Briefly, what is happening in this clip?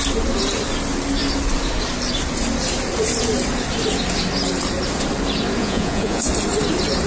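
Pigeons cooing softly in the background, with a few short knocks of a hoe blade striking the soil.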